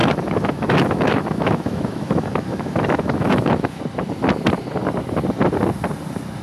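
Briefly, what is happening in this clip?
Wind buffeting the microphone of a moving motorcycle, with frequent crackling gust pops over the steady rush of the ride.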